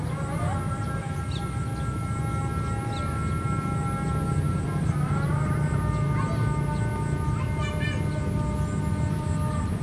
Tanah Rata, Pahang, Malaysia - drone log 21/02/2013 b
Tanah Rata Gardens, afternoon ambience with muezzin
(zoom h2, build in mic)